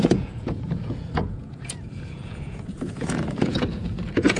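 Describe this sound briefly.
Knocks and rattles of a landing net and a freshly caught flounder being handled aboard a plastic kayak, a few sharp clunks among softer rustling, over a steady low rumble.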